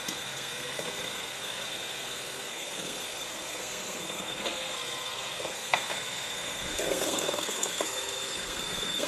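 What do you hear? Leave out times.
Electric hand mixer running, its beaters whipping egg whites and sugar into foam in a stainless steel bowl. A steady high motor whine throughout.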